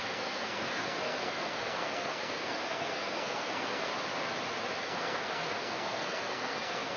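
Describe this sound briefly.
Steady rushing background din of a large sports hall, with indistinct voices mixed in.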